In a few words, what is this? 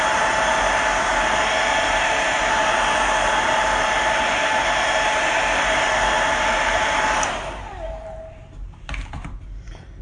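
hair dryer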